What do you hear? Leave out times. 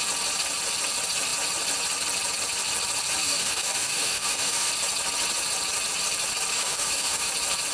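The test buggy's engine running steadily, heard from on board, with a constant hiss and an unchanging pitch.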